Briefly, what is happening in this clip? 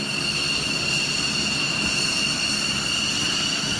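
Aircraft turbine engines running at idle: a steady high-pitched whine over a low rumble.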